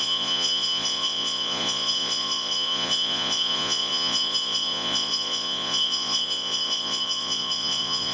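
Ritual bells ringing continuously, their metallic tones held steady under repeated irregular clanks.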